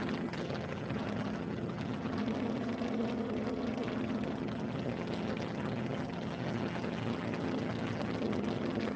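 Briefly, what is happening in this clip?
DJI Phantom 2 quadcopter's four electric motors and propellers buzzing steadily in flight at one constant pitch, with a lower hum that fades in and out, picked up by the GoPro mounted on the drone.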